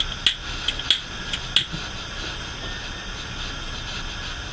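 A handheld lighter clicked about six times in quick succession in the first two seconds without catching, then nothing but a faint steady hiss.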